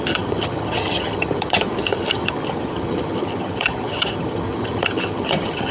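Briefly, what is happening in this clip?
A paper banknote handled in the fingers: about a dozen scattered, irregular sharp clicks and crinkles, over a faint steady high-pitched whine.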